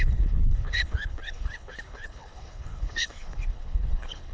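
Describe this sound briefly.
Ospreys calling at the nest: a few loud, sharp chirps.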